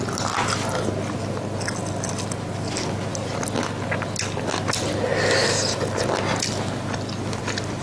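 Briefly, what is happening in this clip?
Close-miked biting and chewing of chicken curry eaten by hand: meat torn from a chicken leg, with scattered sharp clicks and crunches of varying loudness over a steady low hum.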